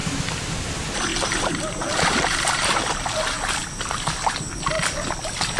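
Water splashing and sloshing in irregular strokes, starting about a second in, as of someone moving through flood water.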